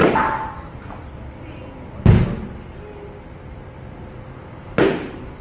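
A bat hitting balls three times, about two and a half seconds apart, each a sharp crack with a short ring; the middle hit is the loudest.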